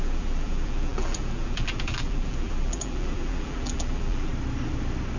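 Scattered computer keyboard keystrokes: a single click, a quick run of several about one and a half seconds in, then two more single clicks, over a steady low hum.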